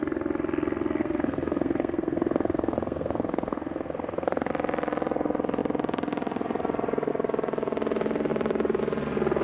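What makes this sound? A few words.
vehicle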